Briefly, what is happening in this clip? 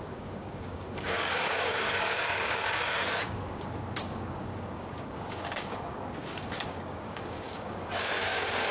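A power saw cutting wood in three steady bursts.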